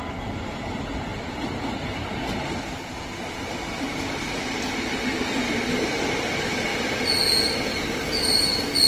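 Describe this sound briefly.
An electric commuter train (KRL) pulls into the station with a steady running rumble.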